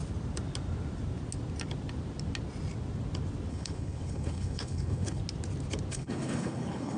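Razor blade scraper scraping old gasket off a Land Rover Series 2A's wheel hub face: faint scattered ticks and scrapes of the blade on metal over a low rumble. The rumble drops away suddenly about two-thirds of the way through.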